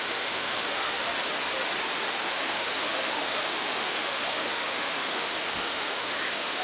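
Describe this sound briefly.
Waterfall pouring over rock: a steady, loud rush of falling water.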